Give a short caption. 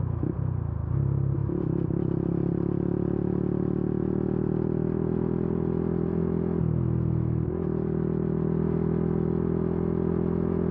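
Yamaha Y15ZR's 150 cc single-cylinder four-stroke engine running under way.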